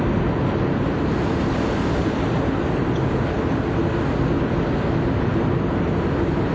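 Steady loud rushing noise with a faint, even hum underneath, unbroken throughout.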